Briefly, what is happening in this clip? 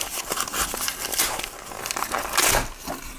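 Duct tape and paper wrapping being torn and crinkled off a padlock.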